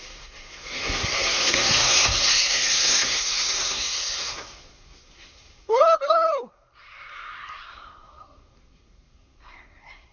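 A rushing scrape of a body sliding down a corrugated metal sheet slide, lasting about four seconds. About five and a half seconds in, a voice gives two loud rising-and-falling whoops, followed by fainter calls that fall in pitch.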